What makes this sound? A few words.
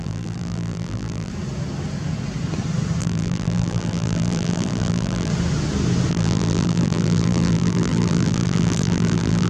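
engine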